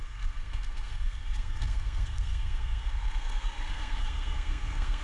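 Motor scooter riding along a road: a steady engine drone under heavy low wind rumble on the microphone.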